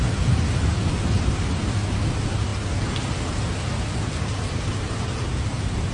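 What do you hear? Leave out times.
Heavy rain falling steadily with a continuous hiss.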